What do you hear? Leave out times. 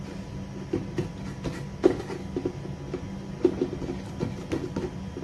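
Hands folding and pinching soft dough closed around a filling on a floured counter: scattered soft knocks, taps and rubbing over a steady low hum.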